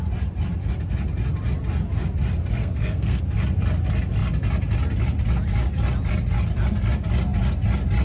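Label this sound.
car exhaust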